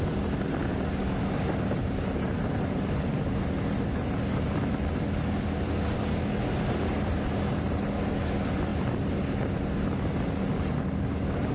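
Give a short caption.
Harley-Davidson Road King's V-twin engine running steadily at cruising speed, with wind noise on the microphone.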